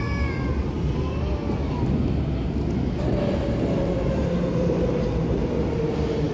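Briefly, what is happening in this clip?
Munich U-Bahn C1 train pulling out, its electric traction drive whining in short rising-and-falling tones over a steady rumble of wheels on rail.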